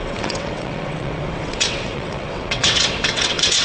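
Bare copper ground wire being handled and worked along a metal solar racking rail: a few sharp clicks, then a quick run of crackling scrapes near the end.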